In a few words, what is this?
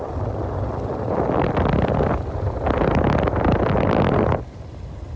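wind noise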